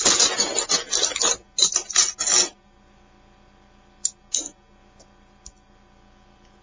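A small plastic bag of metal binder clips crinkling and the clips clinking as it is opened and tipped out, a quick run of rustles for about two and a half seconds. A few light separate clicks follow.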